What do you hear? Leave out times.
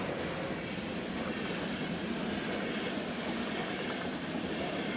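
Electric locomotive and Intercity passenger coaches passing close by.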